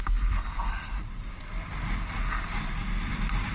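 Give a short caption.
Wind rushing over the camera's microphone in paraglider flight, a low rumble with a hiss that swells and fades in gusts.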